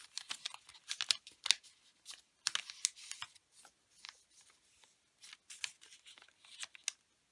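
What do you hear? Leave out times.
Wrapping paper rustling and crackling as hands fold, crease and tuck it, in irregular clusters of sharp crackles with short pauses between.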